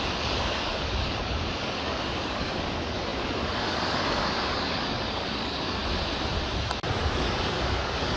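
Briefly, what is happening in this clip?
Ocean surf breaking on a rocky shore.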